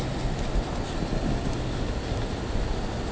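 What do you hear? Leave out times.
Wind buffeting the microphone: a steady low rumble with no clear strikes or tones.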